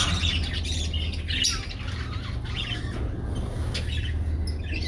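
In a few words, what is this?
bird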